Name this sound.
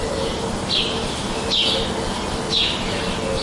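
bird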